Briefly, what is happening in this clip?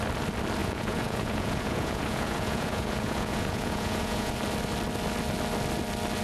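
DJI Phantom 2 quadcopter's motors and propellers running, a steady multi-tone whine that shifts in pitch several times as the throttle changes.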